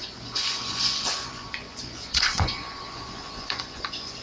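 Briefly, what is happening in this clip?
A few sharp knocks and clicks from things being handled, over a steady low hum.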